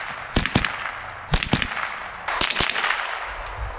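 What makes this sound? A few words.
rifle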